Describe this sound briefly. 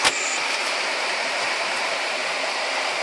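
Steady rush of air over the canopy of a Schleicher ASK 21 two-seat glider climbing on a winch launch, heard inside the cockpit.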